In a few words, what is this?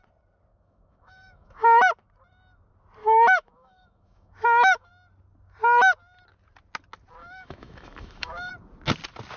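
goose call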